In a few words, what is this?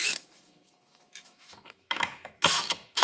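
power drill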